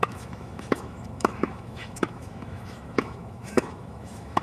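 Tennis ball struck by a racket and bouncing on a hard court: about eight sharp pops at uneven gaps of half a second to a second.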